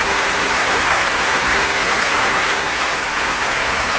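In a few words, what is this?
audience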